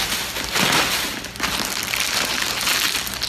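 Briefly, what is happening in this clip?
A clear plastic bag around a leather tote crinkling as it is lifted and handled.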